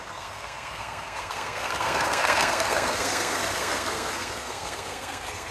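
A LEGO-brick model train running on plastic track, its rattle growing louder to a peak about two and a half seconds in and then fading as it passes by.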